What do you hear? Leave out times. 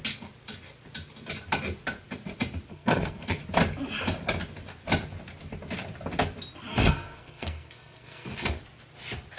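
Irregular clicks, taps and scrapes of hands and a small hand tool working at a ceiling light fixture during a bulb change, coming in clusters.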